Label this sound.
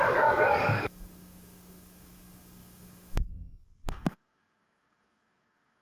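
VHS tape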